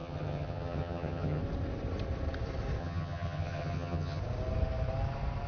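A steady low rumble with a faint, slightly wavering motor hum running through it.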